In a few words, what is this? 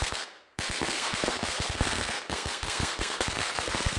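firecracker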